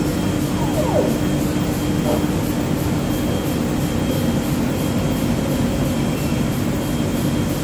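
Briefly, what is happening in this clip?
Heidelberg sheet-fed offset printing press running steadily in the press room: a constant mechanical din with a fast, even beat.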